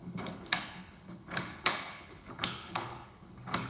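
A series of sharp clicks and knocks, about eight in four seconds and loudest a little under two seconds in, from hard plastic and metal parts being handled as the bottom tablet guide is fitted and fastened onto a tablet-counting head.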